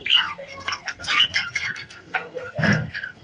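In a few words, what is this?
budgie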